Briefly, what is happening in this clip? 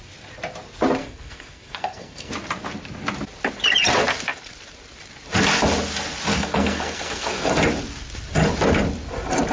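Shovel scraping and clanking against a steel wheelbarrow tray as soil is scooped into it: a run of irregular scrapes and metallic knocks.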